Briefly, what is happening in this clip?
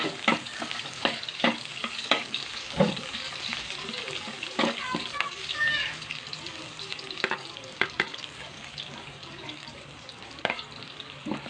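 Metal spatula repeatedly scraping and clacking against a steel wok as chopped garlic and onions sauté in hot oil, with a steady sizzle underneath.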